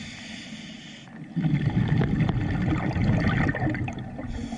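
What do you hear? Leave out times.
Scuba diver breathing through a regulator underwater: a short hiss on each inhale.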